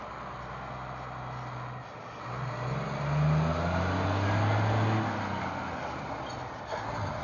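Scania P114 420 8x4 dump truck's diesel engine driving past at close range. The engine note rises as it pulls through, is loudest around the middle, then fades.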